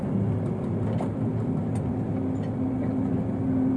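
Steady low machinery rumble with a few light clicks of metal tools. A steady hum comes in about halfway through and grows stronger toward the end.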